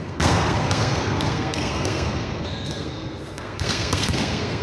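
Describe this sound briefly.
Volleyballs being hit and bouncing off the floor of a large gym.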